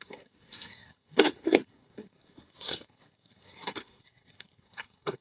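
A hand digging and sifting through loose potting soil and dry, stringy roots, feeling for sweet potato tubers: short, faint crunching and scraping sounds, the two loudest close together about one to one and a half seconds in, with smaller ones after.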